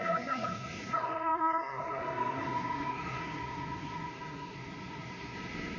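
Amplified plucked string instrument. A short note sags slightly in pitch. Then, about a second in, one note is plucked and left to ring for about six seconds, slowly fading. New notes with a wavering pitch start near the end.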